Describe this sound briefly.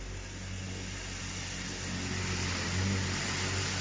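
SEBO Felix upright vacuum cleaner running on full suction with its roller brush off, pushed over a hard tile floor, with a steady hum.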